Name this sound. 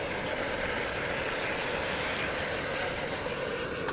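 steamer pot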